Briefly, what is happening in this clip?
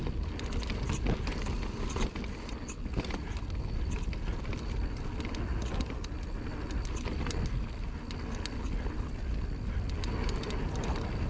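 Mountain bike riding fast down a dirt trail: a steady rush of wind on the microphone and tyre noise, with frequent sharp knocks and rattles of the bike over the rough ground.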